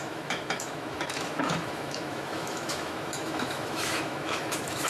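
Table sounds of a meal: a few light clicks and taps of chopsticks and spoons against bowls and plates, the loudest about one and a half seconds in, over soft eating noise.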